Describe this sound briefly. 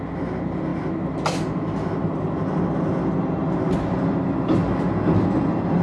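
Diesel railcar running on the Hisatsu Line, heard from inside the car.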